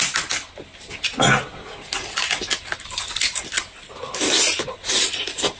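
Close-up eating sounds of someone gnawing and tearing meat off a braised pork bone: irregular wet chewing, tearing and smacking, with one louder sound about one and a half seconds in.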